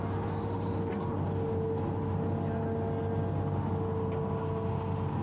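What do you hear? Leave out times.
Amphibious excavator's diesel engine running steadily under working load as the boom and bucket dig, heard from on the machine: a low drone with a constant whine above it.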